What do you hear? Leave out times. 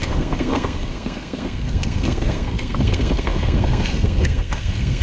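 Mountain bike riding down a dry dirt trail: wind buffets the camera microphone over the rumble of the tyres, with frequent sharp knocks and rattles from the bike.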